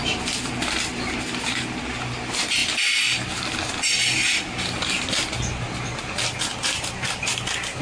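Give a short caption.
Foil sachet of sinigang mix crinkling as it is shaken and squeezed over a pan, in short rustling bursts.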